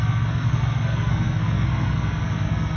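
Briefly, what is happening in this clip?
A vehicle engine running steadily with a low, even hum.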